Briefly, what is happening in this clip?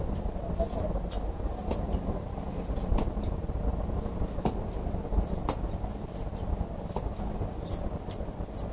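Steel grooming scissors snipping through a poodle's curly coat: a string of crisp, irregularly spaced snips with short pauses between clusters.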